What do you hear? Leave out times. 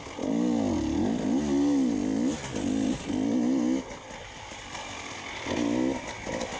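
Enduro dirt bike engine heard close up, revving hard and dropping again and again as the throttle is opened and closed.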